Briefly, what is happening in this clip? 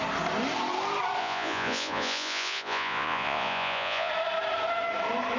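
A drift car sliding with its tyres squealing and skidding while the engine is revved up and down.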